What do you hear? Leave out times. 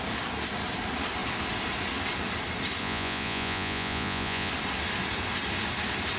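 Long freight train of wagons carrying lorry trailers, containers and tank containers rolling past close by: a steady, loud rumble and clatter of steel wheels on the rails.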